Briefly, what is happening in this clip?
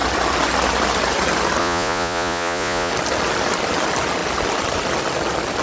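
Rain falling steadily, splashing on soaked, puddled ground.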